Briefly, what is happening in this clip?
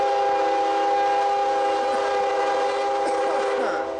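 CSX freight locomotive's air horn sounding a chord of several notes as the train approaches.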